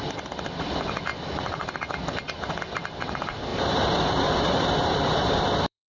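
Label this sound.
metalworking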